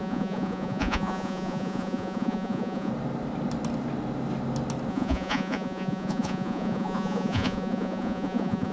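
Computer keyboard keys and mouse buttons clicking: about ten short clicks, single or in quick pairs, over a steady low hum.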